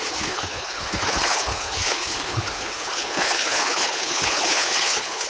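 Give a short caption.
Dry dwarf bamboo (sasa) leaves and stems rustling steadily as a hiker pushes through dense chest-high thicket, with occasional low thumps.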